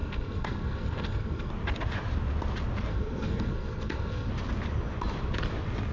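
Tennis rally on a clay court: two sharp, loud racket hits on the ball, about half a second in and about four seconds in, with fainter hits and ball bounces between them, over a steady low rumble.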